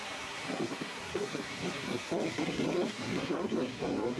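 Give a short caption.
Diesel railcar engine running as the train pulls out, its pitch rising as it gathers speed.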